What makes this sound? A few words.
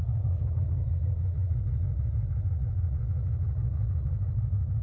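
car engine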